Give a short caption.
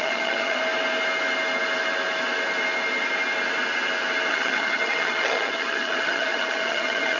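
Milling machine spindle running steadily with a constant whine as an end mill cuts power slots into a cast-iron flathead Ford engine block, the table fed by hand-cranked handles.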